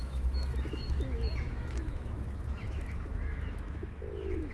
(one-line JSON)
{"title": "Park of roses, Gorzów Wielkopolski, Polska - Sounds of the pond.", "date": "2020-04-23 15:25:00", "description": "Pigeons, splashing fish and some other park sounds.", "latitude": "52.73", "longitude": "15.23", "altitude": "27", "timezone": "Europe/Warsaw"}